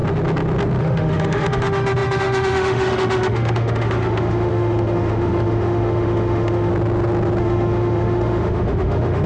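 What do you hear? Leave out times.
Motorcycle engine running steadily at road speed, heard from on the bike, with rushing noise from the ride over the microphone.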